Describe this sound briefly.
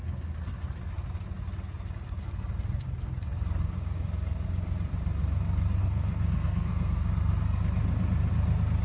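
Swaraj 744 diesel tractor engine running under load, driving a PTO-powered Chopking banana cutter that chops through banana stems.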